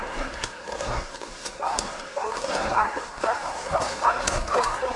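Bailing dogs barking over and over, several barks a second, holding a wild boar at bay. Twigs and brush crack underfoot as the hunters push through the undergrowth.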